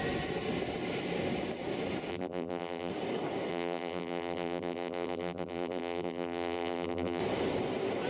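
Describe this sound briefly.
785 mm narrow-gauge diesel train running along the line: a steady rumble and rattle of the wheels on the rails, with the locomotive's engine.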